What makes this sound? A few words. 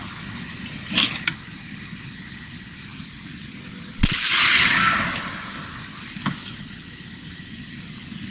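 rifle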